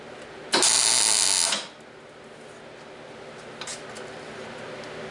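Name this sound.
welder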